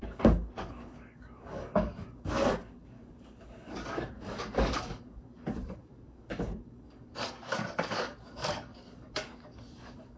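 Plastic dollhouse playset parts and their packaging being handled and lifted out of the box: irregular rustles and knocks, the loudest a knock about half a second in.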